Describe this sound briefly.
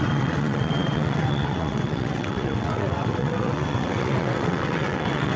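Street traffic heard from a moving two-wheeler: a steady engine hum with road noise, passing vehicles and voices of people on the street.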